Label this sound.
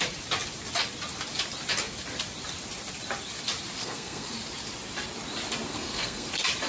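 bird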